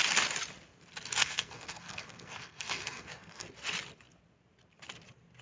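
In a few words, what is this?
leaf rustling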